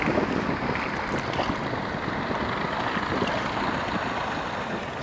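Steady rushing noise of wind on the microphone and water from a moving boat, easing off slightly.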